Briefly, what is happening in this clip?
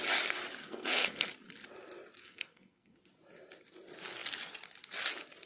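Footsteps crunching and rustling through dry leaf litter and undergrowth, in two irregular bouts with a quieter pause between.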